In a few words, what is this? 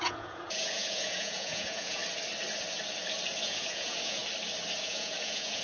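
drain cleaning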